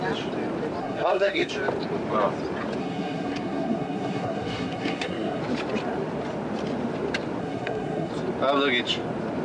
Neum, Bosnia and Herzegovina - Checkpoint
September 1996, Bosnia.
In a bus. A customs officer made a control on passports and he's giving back every document to each person.